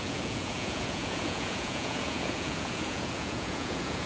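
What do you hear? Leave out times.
Muddy river water pouring over the crest of a small check-dam weir and churning into white foam below: a steady, loud rush of falling water.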